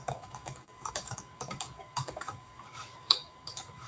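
Computer keyboard typing: a run of quick, irregular keystrokes.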